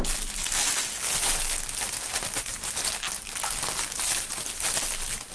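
Thin clear plastic wrapping around a folded T-shirt crinkling and crackling as hands press and pull at it to get the shirt out.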